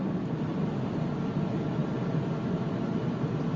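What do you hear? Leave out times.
Steady low drone of engine and road noise inside a moving truck's cab.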